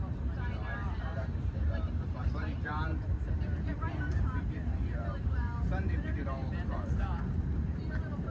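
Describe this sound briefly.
Open-top 1934 Blackpool boat tram running along its rails, a steady low rumble throughout.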